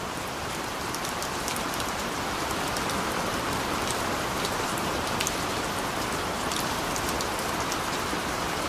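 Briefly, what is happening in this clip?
Steady rain falling.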